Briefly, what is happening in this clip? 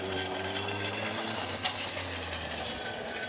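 Motorcycle engine on a slide-bike training rig, revving up and easing off several times as the bike circles and leans, its pitch rising and falling with the throttle.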